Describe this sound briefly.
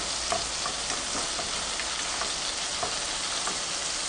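Sausage gravy sizzling in a skillet on the stove as it is stirred with a whisk, a steady hiss with small scattered ticks of the whisk against the pan.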